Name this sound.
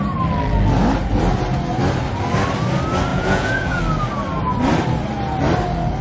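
police siren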